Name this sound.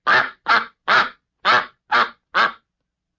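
duck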